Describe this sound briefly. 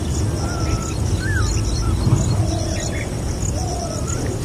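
Pond-side ambience: an insect chirping in a steady, even rhythm, with short bird calls scattered throughout over a low background rumble.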